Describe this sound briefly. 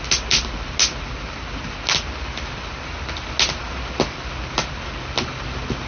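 Irregular sharp clicks and knocks as raw sweet potatoes are handled and set down into a cast-iron Dutch oven, over a low steady hum.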